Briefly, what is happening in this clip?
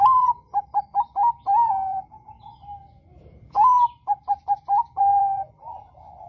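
Zebra dove (Bangkok-type perkutut) cooing.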